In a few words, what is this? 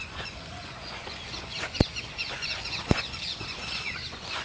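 bird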